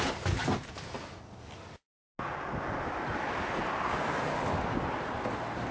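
A couple of sharp knocks in the first second, then a brief dead-silent cut about two seconds in, after which wind rushes steadily on the microphone outdoors.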